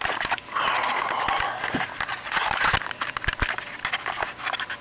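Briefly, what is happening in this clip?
Handling noise from a handheld camera being moved, close to its microphone: a quick run of clicks and knocks.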